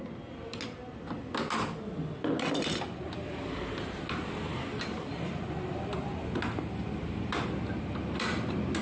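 Irregular sharp plastic clicks and knocks as the parts of a Canon G-series ink tank printer are handled and fitted back together by hand, about ten in all, with a quick rattle about two seconds in and two of the loudest clicks near the end.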